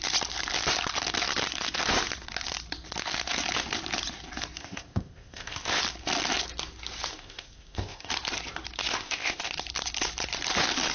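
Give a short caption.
Plastic wrappers of football trading-card fat packs crinkling and tearing as they are ripped open and handled, with sharp crackles, going on and off with a few short pauses.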